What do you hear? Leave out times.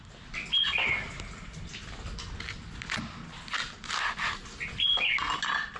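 Kitchen knife cutting a dragon fruit on a plastic cutting board, the blade knocking and tapping on the board several times.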